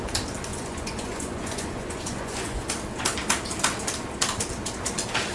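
Irregular clicking of laptop keys being typed on, over a steady room hiss, with the clicks coming thicker in the second half.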